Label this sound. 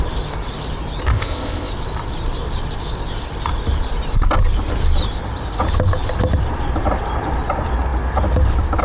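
ambient noise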